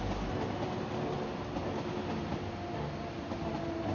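Taiwan Railway electric commuter train running past on the tracks, a steady rumble of wheels on rail with a faint whine that slowly edges down in pitch.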